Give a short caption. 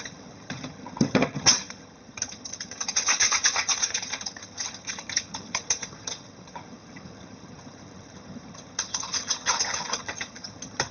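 A trading-card pack wrapper crinkling and tearing as it is opened, in several bursts of rapid crackling.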